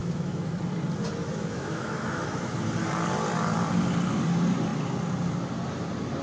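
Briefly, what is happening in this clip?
Bull Power 565 Turbo tractor's turbocharged diesel engine running steadily.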